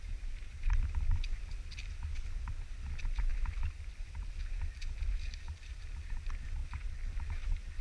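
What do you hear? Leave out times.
Mountain bike riding down a rocky trail: wind buffeting the microphone as a steady low rumble, with frequent sharp clicks and rattles from the bike over the rocks.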